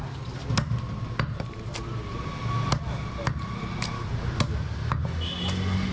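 Heavy meat cleaver chopping goat ribs and chest on a wooden log chopping block: about ten sharp thuds, roughly one every half second to second, over a steady low background rumble.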